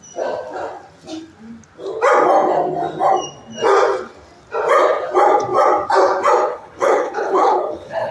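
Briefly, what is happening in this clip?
Dogs barking in a shelter kennel.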